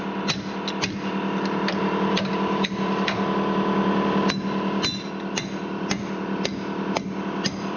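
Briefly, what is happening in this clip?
Hammer blows on a steel tube used as a drift, driving the old cutless bearing out of a boat's P-bracket held in a bench vise.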